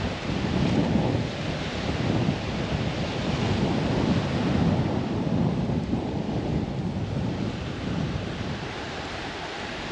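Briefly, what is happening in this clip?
Wind buffeting the microphone over surf breaking on a sandy beach, the rumble swelling and easing in gusts.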